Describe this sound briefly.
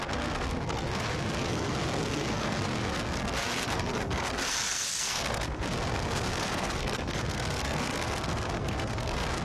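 Loud rush of wind over a hang glider in flight, buffeting the microphone.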